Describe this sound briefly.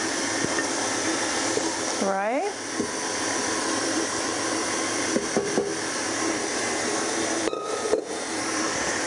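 Electric stand mixer running steadily at one speed as it mixes a butter and egg-white cookie batter.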